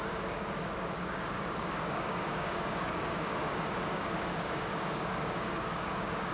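Engine running steadily at raised throttle while an air compressor pumps air into the firefighting water tank to pressurise it.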